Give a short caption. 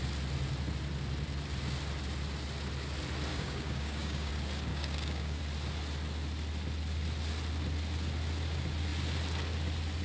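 Heavy rain beating on a car's windshield and roof, heard from inside the cabin as a steady loud rush, with the steady low rumble of the moving car underneath.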